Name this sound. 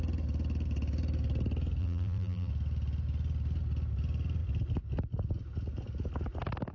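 ATV engine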